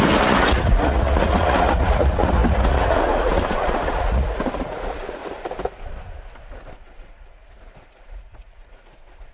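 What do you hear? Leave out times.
Steam train hauled by Isle of Man Railway tank locomotive No. 12 Hutchinson running past, with rumble and wheel clatter.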